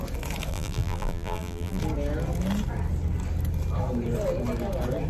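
Biting into and chewing a toasted baguette sandwich, with short crunches from the crust early on, over a steady low room hum and faint voices.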